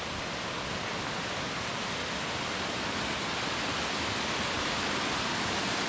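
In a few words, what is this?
river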